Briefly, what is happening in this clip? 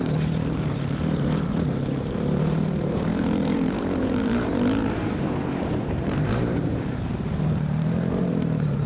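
Motocross bike engine heard from on board, its pitch rising and falling over and over as the rider accelerates and backs off around the dirt track.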